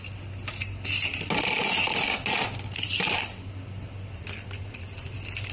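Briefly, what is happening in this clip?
Small toy cars clicking and clattering against each other and against a hard tabletop as they are handled and pushed along, in irregular bursts of sharp ticks with a few longer rattling stretches.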